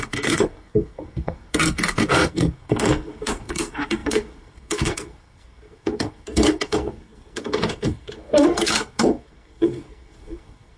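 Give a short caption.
Hands handling a ball-jointed doll and its packaging: irregular bursts of clicks, taps and rustles with short pauses between them.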